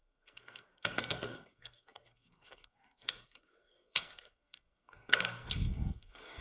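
Self-adhesive vinyl foil being cut with a snap-off craft knife and handled at the corner of a wooden stool: scattered light clicks and short scraping rustles. A louder knock with rustling comes about five seconds in.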